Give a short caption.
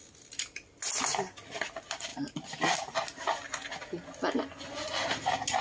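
Handling noise from a hot glue gun being worked around the joint of a plastic bouquet holder and a foam disc: scattered clicks, taps and scrapes of plastic and foam.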